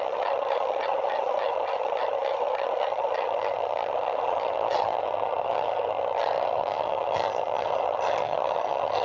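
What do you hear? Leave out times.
O gauge model train running.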